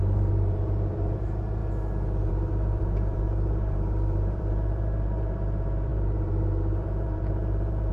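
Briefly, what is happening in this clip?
Kubota KX040-4 mini excavator's diesel engine running steadily at an even pitch.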